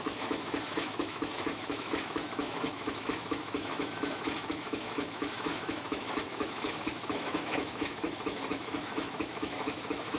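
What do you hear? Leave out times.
Steam traction engine running under steam.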